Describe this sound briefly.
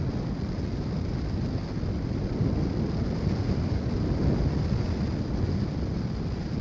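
Air rushing over the onboard camera microphone of a radio-controlled model plane in flight, over a steady high whine from its motor and propeller.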